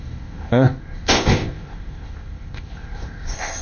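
A loud clunk about one and a half seconds in, over a steady low hum. A fainter scrape follows near the end.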